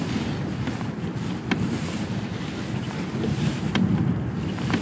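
Wind buffeting the microphone over water lapping at a plastic kayak's hull, with a few brief sharp clicks.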